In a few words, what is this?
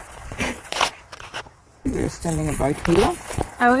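footsteps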